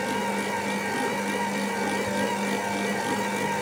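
Electric stand mixer running steadily at low speed, its attachment turning and kneading soft yeast dough in a stainless steel bowl: an even motor hum.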